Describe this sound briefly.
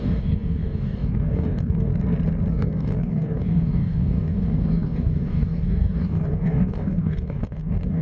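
Rally car engine running loudly at steady revs, its pitch barely changing throughout.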